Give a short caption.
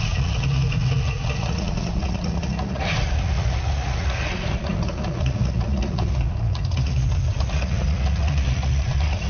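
Mirage Volcano show in full eruption: a loud, continuous deep rumble from its loudspeaker soundtrack and gas flame bursts.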